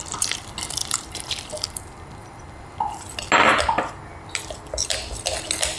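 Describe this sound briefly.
Glass mixing bowl being worked with a silicone spatula and bare hands: scattered light clicks and scrapes.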